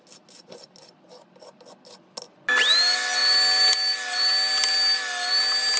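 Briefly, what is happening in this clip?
A few light clicks and a sharp knock from the wooden block being handled.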